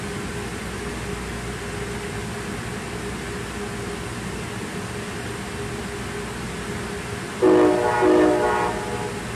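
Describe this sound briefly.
Amtrak Cascades train standing at the platform with a steady idling hum.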